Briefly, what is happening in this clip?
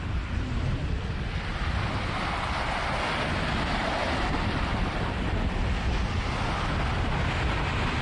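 Small waves breaking and washing up on the shore.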